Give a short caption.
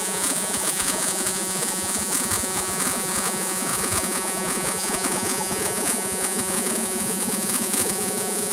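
GT6/12 steel wire straightening and cutting machine running, drawing wire off the coil through its straightening unit: a loud, steady high-pitched hiss over a low machine hum.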